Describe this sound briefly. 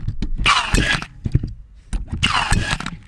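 AEG 16-gauge cordless brad nailer firing four nails into thick timber trim, each a sharp shot with a brief whir of the tool's motor, at its maximum depth and air-pressure settings.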